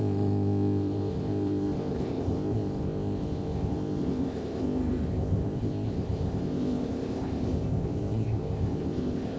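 Cabin drone of an Antonov An-24's twin turboprops and propellers: a loud, steady hum with a slow, regular throb.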